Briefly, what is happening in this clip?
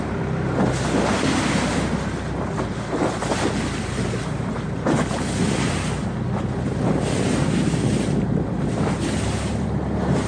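Thai longtail boat under way at speed: its engine hums steadily while water rushes and sprays along the hull, and gusts of wind buffet the microphone.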